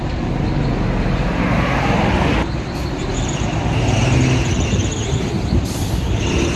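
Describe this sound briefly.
Street traffic noise: a steady rumble of passing vehicles.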